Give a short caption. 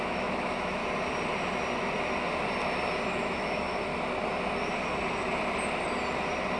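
Semi truck's diesel engine idling steadily, heard from inside the cab.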